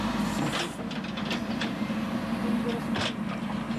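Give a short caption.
JCB backhoe loader's diesel engine running steadily under load while the rear backhoe bucket digs into a hillside of earth and rock. A few short knocks and scrapes, four in all, come through over the engine at uneven intervals.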